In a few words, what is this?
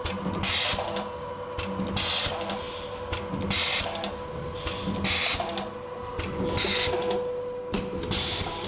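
zipper machine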